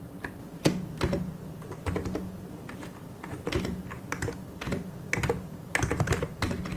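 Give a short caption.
Typing on a computer keyboard: fast runs of keystrokes alternate with slower stretches of scattered single keypresses and short pauses.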